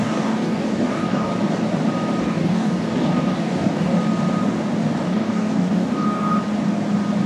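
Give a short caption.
Heavy diesel bulldozers running steadily while pushing sand.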